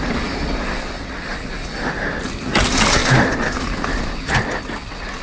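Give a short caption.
Mountain bike (Rocky Mountain Altitude) descending a dry dirt singletrack: knobby tires rolling over dirt and stones, the bike rattling and wind on the microphone.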